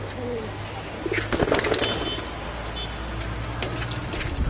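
Domestic pigeons cooing in low, wavering calls, with a few sharp knocks and rustles, the loudest about one and a half seconds in and again near the end.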